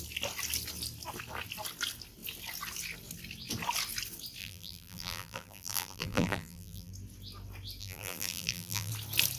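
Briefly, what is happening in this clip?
Water splashing and dripping as a baby macaque is scrubbed and rinsed with water poured from a plastic dipper.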